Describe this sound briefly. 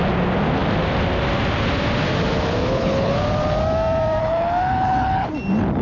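FPV quadcopter's motors and propellers whining over heavy wind rush.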